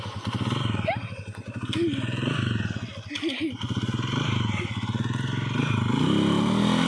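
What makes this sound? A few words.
motorcycle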